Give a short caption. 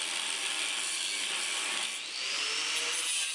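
Corded angle grinder grinding into a steel beam overhead, a loud steady abrasive screech.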